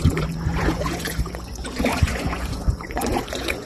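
Scattered light knocks and bumps on a plastic sit-on-top kayak sitting on still water, with faint water sounds and a low steady hum underneath.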